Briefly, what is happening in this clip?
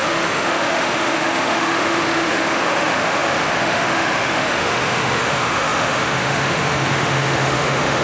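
Vintage tractor engine running steadily under a broad rushing noise that slowly grows louder.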